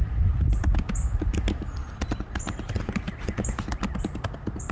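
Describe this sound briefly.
Computer keyboard typing: keys clicking in quick, irregular runs as a sentence is typed out.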